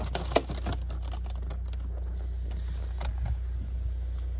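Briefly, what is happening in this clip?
Empty plastic water bottles crackling and knocking as they are pushed into a cardboard box.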